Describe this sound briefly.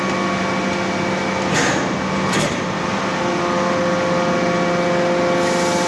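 Hydraulic forging press running: a steady, loud machine hum carrying several held tones that shift as it works.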